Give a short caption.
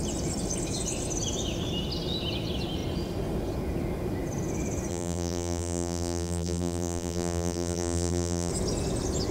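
Outdoor morning ambience.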